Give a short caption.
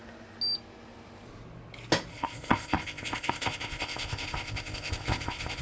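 Multimeter continuity tester giving short high beeps, some single and some in quick groups of two or three, as its probes touch points on the amplifier's circuit board.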